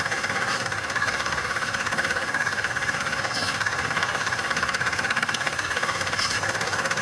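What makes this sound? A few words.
film projector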